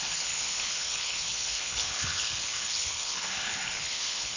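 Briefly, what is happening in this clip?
Mechanical sheep-shearing handpiece on a jointed drive arm running steadily as it clips through a sheep's fleece, a constant buzzing hiss.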